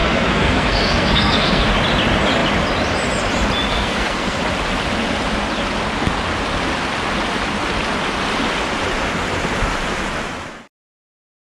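Shallow stream burbling steadily over stones, with a few faint bird chirps early on. It fades out to silence near the end.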